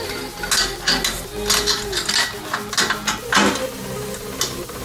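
Metal clinks, taps and scrapes of motorcycle exhaust heat shields and their clamps being handled and fitted onto chrome exhaust pipes, with a sharper clank about three and a half seconds in and another near the end.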